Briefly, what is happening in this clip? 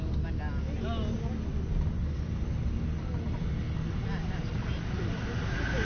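Road and engine noise heard from inside a moving car: a steady low rumble.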